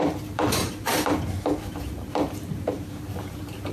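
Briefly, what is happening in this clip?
Screw being driven by hand with a screwdriver into a wooden runner strip on an MDF board: irregular clicks and creaks as the driver turns and resets in the screw head.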